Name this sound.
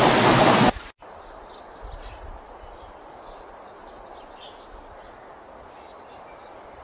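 stream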